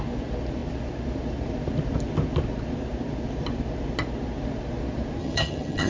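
Kitchen utensils clicking and clinking against a slow cooker pot: scattered light clicks, with two sharper clinks near the end.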